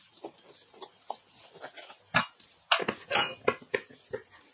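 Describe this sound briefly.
Blackened mild steel flat bars tapping and clinking against each other and the wooden workbench as they are lifted and wiped down with boiled linseed oil. About a dozen scattered taps.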